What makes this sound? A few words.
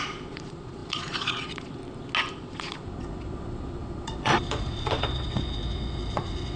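fork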